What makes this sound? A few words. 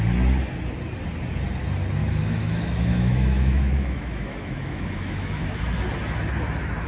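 car engine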